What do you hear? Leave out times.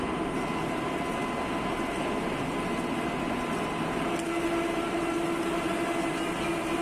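D51Y-1000 ring rolling machine running as it rolls a ring: a loud, steady mechanical drone carrying several steady tones.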